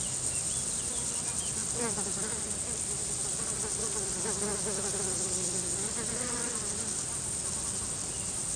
Ontex, France - Prairie stridulante
Une prairie aux hautes herbes sèches non cultivée. Symphonie de criquets et sauterelles.
France métropolitaine, France